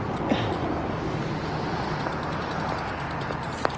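Steady outdoor road noise, traffic and wind hiss, picked up by a GoPro microphone lying on the asphalt after a drop. There is a small knock about half a second in and a sharp click near the end.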